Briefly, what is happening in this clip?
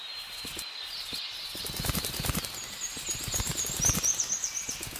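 High, rapidly pulsed chirping trills and a held high whistle over a faint hiss.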